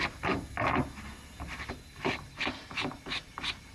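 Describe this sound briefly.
A run of about fifteen irregular knocks and rubs.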